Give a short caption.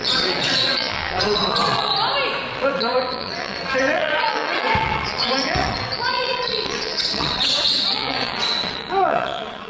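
Basketball dribbled on a hardwood gym floor, a scattering of low thuds, under the voices of players, coaches and spectators echoing in a large gym.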